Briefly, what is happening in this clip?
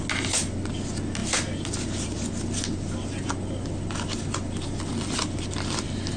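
A deck of oracle cards shuffled by hand: soft scraping and riffling with scattered sharp card snaps.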